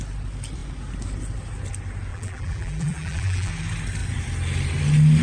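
A car engine running on a slushy street, growing louder to a peak about five seconds in, with wet tyre hiss on the slush rising near the end.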